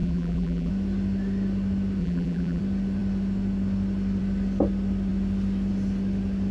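Steady low hum with one constant tone, and a single brief knock about four and a half seconds in.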